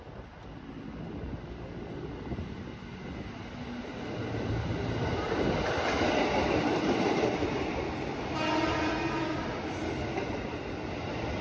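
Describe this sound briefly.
KAI Commuter 205-series electric multiple-unit train running along the platform track.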